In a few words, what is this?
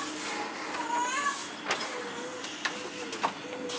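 voices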